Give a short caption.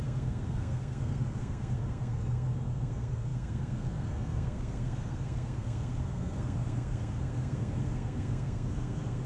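Steady in-cab drone of a Nissan Navara D40 pickup under way on the highway: engine and tyre noise mixed into an even low hum, with no change in pitch or level.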